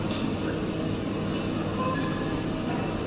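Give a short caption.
Steady low hum of a large, crowded church's room noise, with fans running and the congregation shifting as it sits down in the pews.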